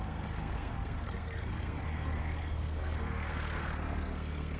都會園路, Xitun Dist., Taichung City - Insects
Insects sound, Traffic sound, Binaural recordings, Sony PCM D100+ Soundman OKM II
Xitun District, 都會園路, 9 October 2017